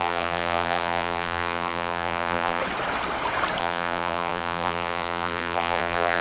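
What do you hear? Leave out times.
Underwater ambience of steady rushing, trickling water with fine crackle.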